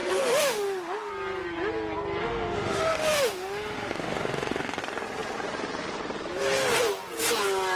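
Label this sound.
motorcycle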